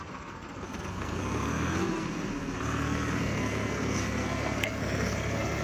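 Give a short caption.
Tractor diesel engines working under heavy load while towing a tractor bogged in mud.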